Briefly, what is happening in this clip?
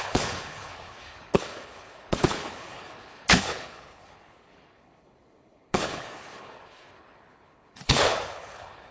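Aerial firework shells fired from mortar tubes, heard close up: sharp bangs, each ringing out in a long echoing decay.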